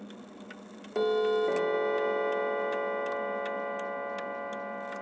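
Seth Thomas 89 clock movement ticking steadily as its chime hammers strike the coiled gongs for the quarter-past chime. The first note comes about a second in and more notes join half a second later, then they ring on and slowly fade. The chime is now working correctly after the strike repair.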